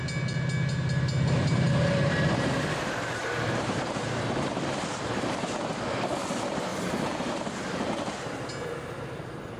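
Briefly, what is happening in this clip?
Grade-crossing warning bells ringing over the rumble of a commuter train passing on the main line.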